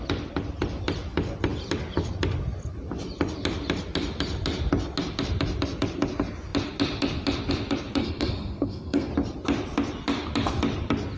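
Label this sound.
chalk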